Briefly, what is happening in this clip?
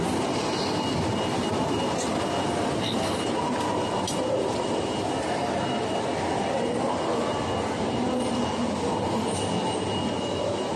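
Shopping-centre hall ambience: a steady even hum with a thin high whine running through it, and a faint murmur of distant activity. There are two dull thumps.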